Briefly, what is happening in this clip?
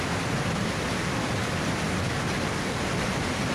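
Mountain stream in flood after heavy rain, a muddy torrent rushing and churning over rocks in a steady, loud wash of water noise.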